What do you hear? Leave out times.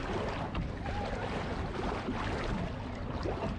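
Small boat moving slowly through calm lake water: water splashing and lapping against the hull close to the microphone over a steady low hum, with some wind on the microphone.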